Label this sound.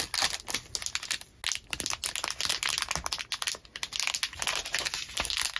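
plastic packaging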